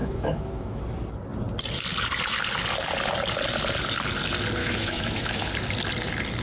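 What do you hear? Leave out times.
Homemade bone broth poured from a glass pitcher into a glass jar, the pitch of the filling jar rising steadily as it fills, with a few sharp glass clinks. After a short pause the pour resumes more softly.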